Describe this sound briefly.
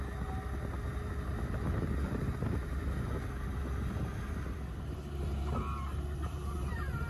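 Bobcat skid-steer loader's engine running under load as it lifts and carries round bales on a bale spear.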